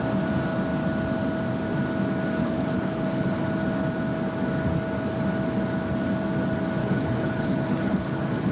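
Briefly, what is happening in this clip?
SEPTA Silverliner electric commuter train pulling into the platform.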